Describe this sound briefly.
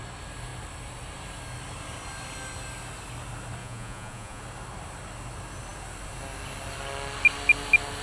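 Blade mCP X micro RC helicopter in flight.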